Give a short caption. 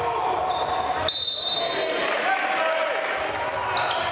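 Basketball gym game sound: a basketball bouncing on the hardwood court amid indistinct voices echoing in the large hall. The sound breaks off abruptly a few times where the footage is cut.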